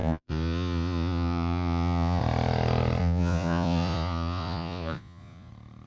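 Small engine of a homemade motorized bicycle running steadily, its pitch wavering briefly about halfway through; it stops abruptly near the end.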